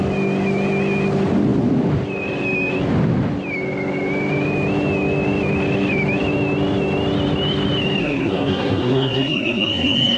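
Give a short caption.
Sea-Doo GTR 230 personal watercraft, a brand-new supercharged Rotax three-cylinder, running under way at a steady cruising speed. The engine note dips and comes back up several times as the throttle is eased and reopened. A high wavering whine and the rush of water and wind run over it.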